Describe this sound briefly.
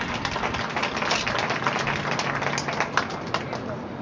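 Scattered applause from a stadium crowd.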